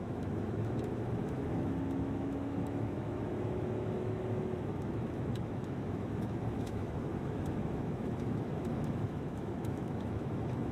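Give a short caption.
Steady road and engine noise of a car driving at speed, heard from inside the cabin, with faint humming tones that come and go.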